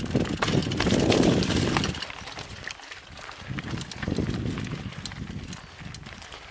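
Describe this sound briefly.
Mountain bike rolling down a loose, rocky trail.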